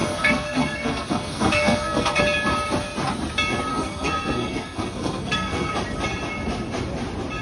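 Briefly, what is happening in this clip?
Steam locomotive of the Dollywood Express chuffing past at close range, with hissing steam. Its exhaust beats come quicker as it gathers speed, and a bell rings over and over.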